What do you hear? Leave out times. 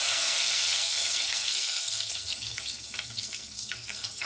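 Fresh curry leaves hitting hot oil and ghee with mustard seeds in a steel pot.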